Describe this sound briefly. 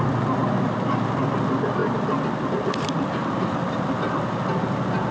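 Steady road and tyre noise inside a car driving on a rain-wet highway.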